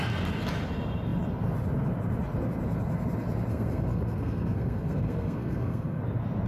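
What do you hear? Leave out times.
Oil pastel rubbing on paper as a wing is shaded in, a faint scratching over steady background noise.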